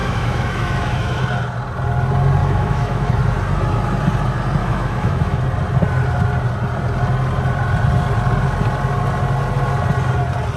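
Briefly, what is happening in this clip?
Golf cart running steadily as it drives along, with a strong low rumble and a steady motor note.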